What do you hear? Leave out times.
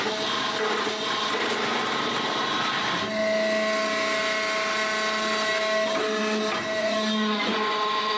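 Hydraulic brick-making press running.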